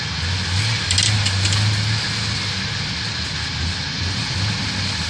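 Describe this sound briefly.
Mud-covered jeep's engine running low and steady as it edges through a mud hole.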